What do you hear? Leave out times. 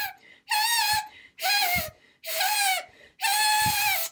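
A strip of paper stretched taut and blown across at the lips, like a blade-of-grass whistle: about ten short blows, each a wavering, whistle-like tone over breathy hiss. The paper's straight edge splits the air stream and sets the paper vibrating rapidly, the same air-splitter action that makes woodwind instruments sound.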